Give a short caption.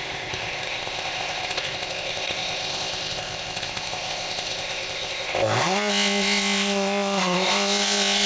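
Two-stroke Stihl chainsaw cross-cutting a fallen log.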